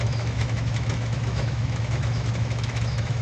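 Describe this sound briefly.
Steady rain falling, with a steady low hum underneath.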